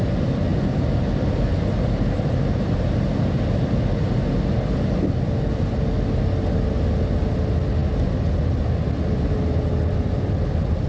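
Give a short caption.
Jet airliner cabin noise at a window seat: engines and rushing air make a deep, steady roar, with a faint hum that wavers slightly in pitch.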